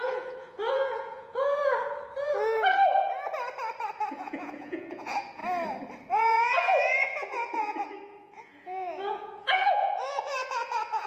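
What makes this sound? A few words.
baby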